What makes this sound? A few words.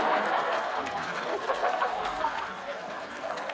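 audience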